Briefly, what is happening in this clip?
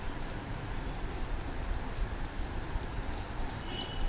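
Light, irregular clicking from a computer pointing device as handwriting is entered on screen, over a low steady hum.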